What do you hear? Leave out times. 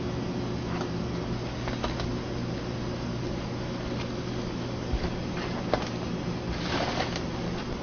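A steady machine hum.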